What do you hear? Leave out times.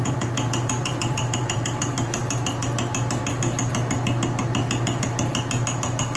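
Atlas metal lathe running slowly with a steady motor hum while an arbor-mounted gear cutter takes a light cut into a bevel gear blank.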